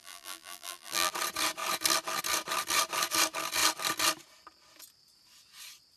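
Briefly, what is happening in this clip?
Hand saw cutting through a green bamboo pole in rapid back-and-forth strokes.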